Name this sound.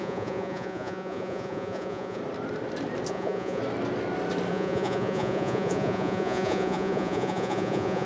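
bus engine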